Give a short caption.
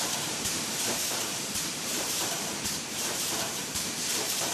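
TJK wire mesh welding machine for 5–12 mm construction mesh running, a steady hiss with a dense, rapid mechanical clatter.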